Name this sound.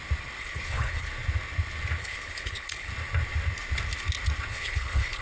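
microphone buffeting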